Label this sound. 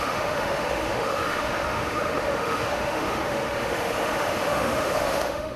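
hair dryer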